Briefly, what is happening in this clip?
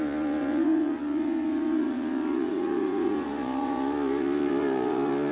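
Stock Polaris RZR Pro R 2.0-litre twin-cylinder engine running under load on an engine dyno, through its stock header and exhaust. It climbs slowly and steadily in pitch as it sweeps from about 6,500 to 8,800 rpm with the rev limit overridden.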